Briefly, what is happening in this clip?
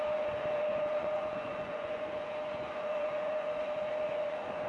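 Airport noise: a steady mechanical whine held at one pitch, with gusts of wind buffeting the microphone.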